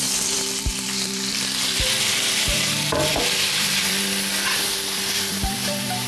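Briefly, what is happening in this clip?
Rice, onion and carrot sizzling in oil in a cast iron skillet while being stirred and turned with a utensil, with a handful of knocks and scrapes of the utensil against the pan.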